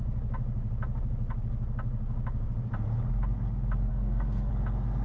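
Kenworth T880 heavy truck's Cummins diesel engine running at low speed, with the turn-signal relay ticking about twice a second for the first three seconds. About three seconds in, the engine's low hum grows heavier.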